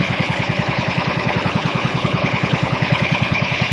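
Engine of a motorised outrigger fishing boat running steadily under way, a rapid, even pulsing beat that does not change in speed.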